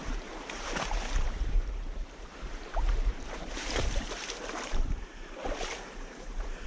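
Water splashing and sloshing in irregular surges every second or two, as of feet wading through a shallow river, with wind rumbling on the microphone.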